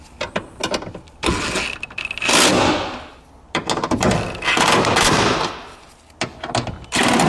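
Cordless power driver running in three bursts of one to two seconds each, driving in the bolts of a battery hold-down bar. A few light clicks come before the first burst.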